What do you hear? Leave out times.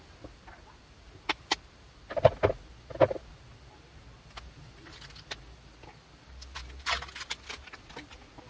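Hand cooking noises: chopsticks tapping and scraping in a metal pot and small spice jars being picked up and set down, as a scatter of light clicks, knocks and brief scrapes.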